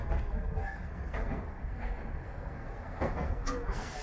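Hankai Tramway streetcar running along its own track, heard from inside the car near the front: a steady low rumble from the running gear with irregular clacks as the wheels cross rail joints, and a brief hiss about three and a half seconds in.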